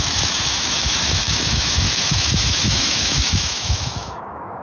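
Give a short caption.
Potatoes, onion and ham sizzling in a frying pan over a wood-burning stove: a steady frying hiss with low crackles and knocks.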